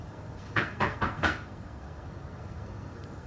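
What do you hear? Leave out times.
Knocking on a door.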